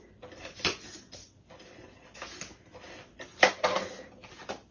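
Sheets of cardstock being handled on a tabletop: several short rustles and taps as card pieces are picked up and slid across the surface, the loudest about three and a half seconds in.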